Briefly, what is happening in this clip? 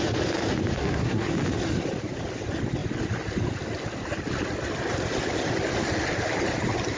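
Small sea waves breaking and washing over rocks along a rocky shore, a steady rushing surf, with wind buffeting the microphone.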